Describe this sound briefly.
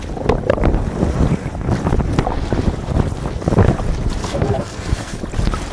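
Water splashing and sloshing close to the microphone as a kayaker moves about in the water beside the kayak, over a steady rumble of wind on the microphone.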